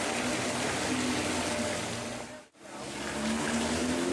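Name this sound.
ambient noise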